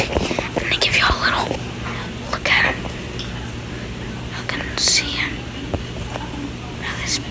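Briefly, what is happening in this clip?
A person whispering in short bursts on and off, over a faint steady low hum.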